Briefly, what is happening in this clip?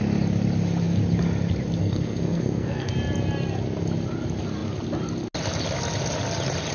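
Water trickling and running steadily in muddy field channels, over a faint low hum.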